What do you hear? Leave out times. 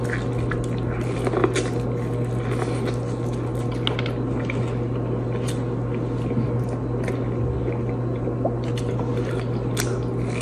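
A person biting into corn on the cob and chewing it close to the microphone, with small scattered crunches and wet mouth clicks over a steady low hum.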